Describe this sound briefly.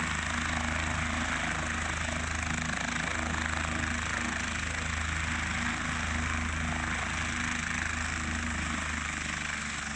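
Bell OH-58D Kiowa Warrior helicopter running on the ground: its turbine engine gives a steady whine over the low, pulsing beat of the turning main rotor.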